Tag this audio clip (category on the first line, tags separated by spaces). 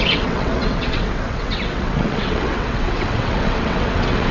Soundscapes > Nature
Field-recording Beach water